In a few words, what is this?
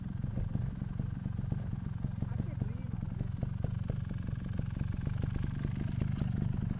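motorcycle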